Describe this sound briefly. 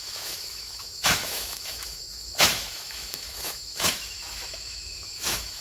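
Steady high buzzing of insects.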